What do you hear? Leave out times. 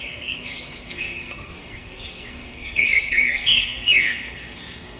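Birds chirping in repeated bursts of quick high notes, over a faint steady low hum.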